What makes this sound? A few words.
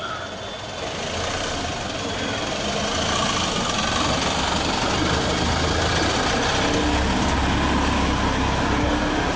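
van engine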